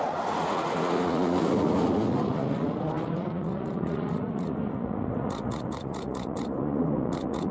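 Single Klimov RD-93 turbofan of a JF-17 Thunder fighter running in afterburner, a loud jet roar with a sweeping, phasing tone as the aircraft passes and pulls away, loudest about a second in. From about five seconds in, bursts of rapid high clicks sound over the roar.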